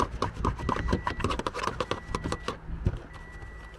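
A stiff detailing brush worked against a car's plastic interior door trim around the door handle recess, making a quick run of light clicks and taps that stops a little over halfway through.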